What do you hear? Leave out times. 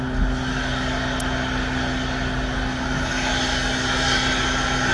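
Jet engines of a Boeing 737 airliner running steadily at idle.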